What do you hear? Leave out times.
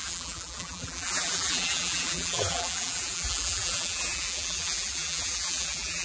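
Ribeye steak sizzling on a hot grill, its fat rendering.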